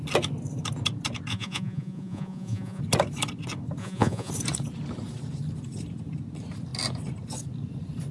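Small, irregular metal clicks and ticks of pliers gripping and working the stub of a snapped alternator tensioner bolt, over a steady low hum.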